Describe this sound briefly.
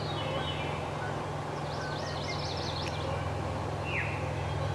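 Wild birds calling over a steady low background hum.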